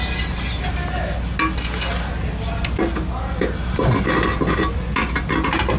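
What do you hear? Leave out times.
Royal Enfield Bullet's metal primary chain cover being worked back onto the engine case by hand: irregular metallic knocks, clinks and scrapes.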